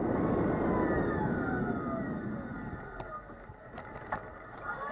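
Mobility scooter running along a street: a whine that falls in pitch over a rushing road and wind noise, which fades over the first couple of seconds. A few sharp clicks and rattles follow later on.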